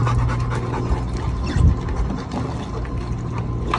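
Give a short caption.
Dogs, Rottweilers and a Cane Corso, panting as they crunch dry kibble from a tray.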